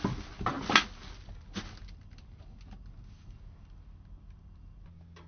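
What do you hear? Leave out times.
Portable propane radiant heater being lit by its control knob.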